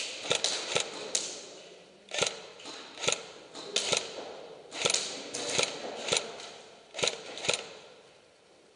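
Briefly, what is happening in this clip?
Airsoft guns firing in rapid bursts of sharp cracks, echoing off concrete walls.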